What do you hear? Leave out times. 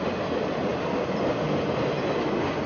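Freight train of loaded flatcars rolling past close by, steel wheels clattering over the rail joints without a break.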